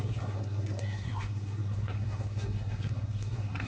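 An engine idling close by: a steady low hum with a fast, even pulse. Faint voices chatter over it.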